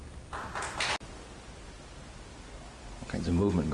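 Steady hiss of room tone. There is a short rush of noise about half a second in that cuts off abruptly, and a man starts speaking near the end.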